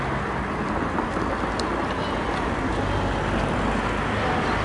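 Steady outdoor street noise, a low even rumble with a few faint clicks over it.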